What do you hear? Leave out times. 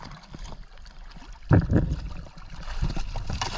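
Water splashing and gurgling around a camera at the surface as it dips in and out of the water, with irregular surges and sharp knocks.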